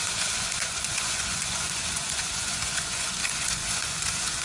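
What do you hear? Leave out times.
A fuming cryogenic bath in a glass dish hissing steadily.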